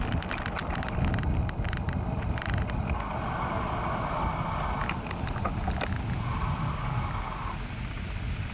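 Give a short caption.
Bicycle riding over city paving: steady wind rush and rumble on the bike-mounted camera's microphone, with frequent sharp clicks and rattles from the bike.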